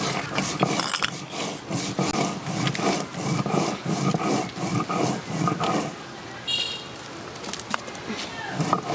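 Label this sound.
grinding stone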